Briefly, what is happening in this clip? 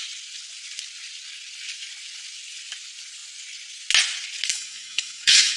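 Wood campfire crackling: irregular sharp pops and snaps, a few of them much louder, over a faint hiss.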